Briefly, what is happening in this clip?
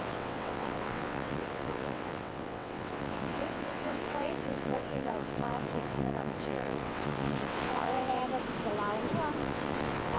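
Sea surf washing and lapping, with wind buffeting the camcorder's microphone in a steady rush of noise.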